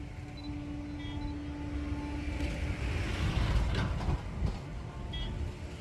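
Rumble of a vehicle close to the microphone, with a steady hum through the first half, swelling to its loudest as something passes about three to four seconds in.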